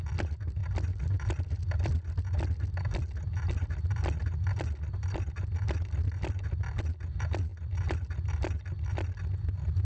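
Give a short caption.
Racing wheelchair driven hard on a roller trainer: a steady low hum from the wheels and roller spinning, with regular sharp slaps from the push strokes on the hand rims.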